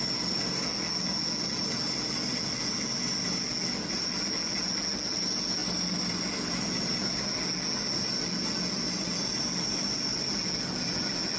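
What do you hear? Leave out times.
CNC abrasive fast-wire foam cutting machine running steadily while it cuts polyurethane foam: a constant high-pitched whine over a low hum.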